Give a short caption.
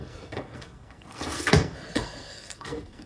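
Eating by hand: fingers working soft finger-millet dhido and greens against metal plates, with scattered small clicks and mouth sounds.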